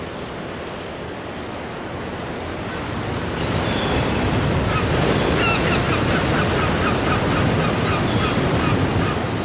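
Sea waves breaking on a shore, a steady surf noise that grows louder about three and a half seconds in. Gulls call in a run of short, quickly repeated cries through the middle and again near the end.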